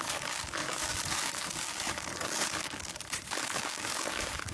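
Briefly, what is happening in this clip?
Hands crushing a dry block of sand-cement (sandment), a gritty crunching and crackling as it crumbles and the grains fall into a plastic tub.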